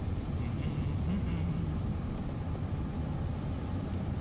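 Steady road noise heard from inside a car cruising at freeway speed: a loud, even rumble of tyres and engine.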